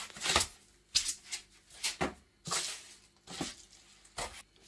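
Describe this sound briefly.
Cardboard box being unpacked by hand. A knife slits the packing tape.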